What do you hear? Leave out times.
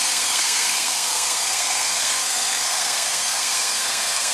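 Handheld hair dryer blowing steadily, drying a fresh coat of water-based leather dye.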